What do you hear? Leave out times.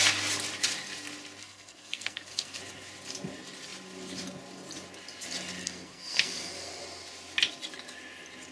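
Hands handling and turning the Boxford lathe apron's gear assembly.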